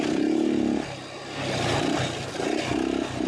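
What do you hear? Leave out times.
Honda XL250's single-cylinder four-stroke engine running under way, the throttle opened and closed again and again, so the engine note repeatedly rises and drops away.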